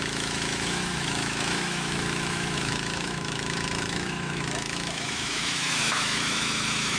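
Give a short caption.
Airless paint sprayer running steadily, with the hiss of roof coating spraying from the gun's tip onto corrugated metal roofing.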